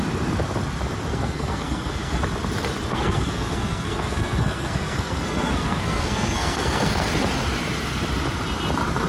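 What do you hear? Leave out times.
City road traffic heard from a moving car: continuous engine and tyre noise.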